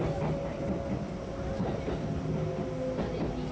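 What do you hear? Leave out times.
Kintetsu electric express train heard from inside the car, its wheels clicking over rail joints and points, with a thin whine that slowly falls in pitch as it slows to stop at a station.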